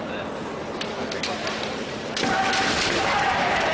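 Kendo fencers' bamboo shinai give a couple of light clacks, then a sharp strike about two and a half seconds in, followed by loud kiai shouting.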